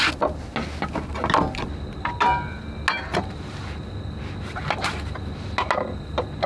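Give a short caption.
Irregular taps and knocks of food preparation on a wooden cutting board as sliced peppers are handled into a stainless steel cup.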